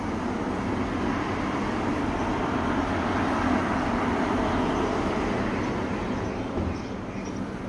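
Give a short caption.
Street traffic.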